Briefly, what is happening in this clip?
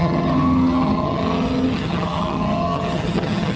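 Suzuki GSX-S750's inline-four engine running at road speed over a steady rush of wind.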